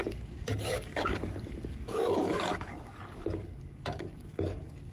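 A large spoon stirring and scraping a thick, wet meat-and-sausage mixture in a big metal pot, with several short, sharp scrapes against the pot.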